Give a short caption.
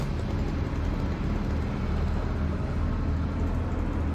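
A drill with a long auger bit boring into a live oak trunk for a through-bolt.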